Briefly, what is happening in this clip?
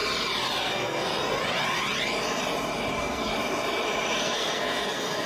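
Hand-held gas melting torch flame burning with a steady rushing hiss.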